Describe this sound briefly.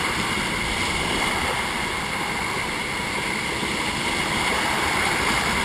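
Whitewater rushing around a kayak running a rapid, a steady noise throughout.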